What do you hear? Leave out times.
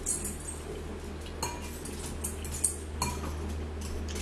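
A metal fork and spoon clinking and scraping against glazed ceramic bowls in scattered sharp clicks, over a steady low hum.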